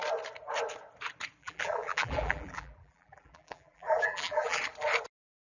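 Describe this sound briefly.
Puppy yipping and barking in short bursts.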